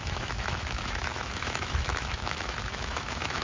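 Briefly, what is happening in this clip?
Steady rain falling on a wet street and pavement, a constant even hiss, with a few brief low thumps.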